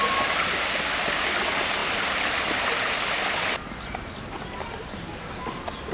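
Steady rush of a flowing stream, cut off abruptly about three and a half seconds in and followed by a much quieter outdoor background with a few faint ticks.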